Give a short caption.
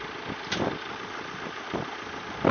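Road vehicle engine idling steadily.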